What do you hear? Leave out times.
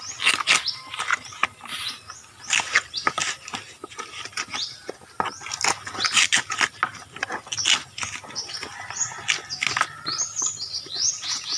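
Knife blades prying and scraping coconut meat out of split coconut halves: irregular sharp clicks and cracks. Birds chirp.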